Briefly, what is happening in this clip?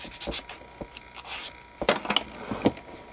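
Small plastic model-kit part rubbed against a sanding stick in short scratchy strokes, with light clicks as the parts are handled.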